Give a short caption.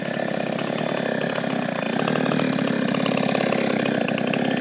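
Two-stroke chainsaw running steadily and cutting into a felled tree trunk.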